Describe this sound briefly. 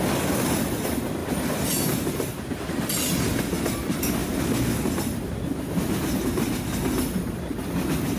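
A freight train's cars rolling past at close range: a steady heavy rumble of wheels on rail, with irregular clacks from the wheels running over the track.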